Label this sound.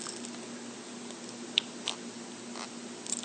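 stylus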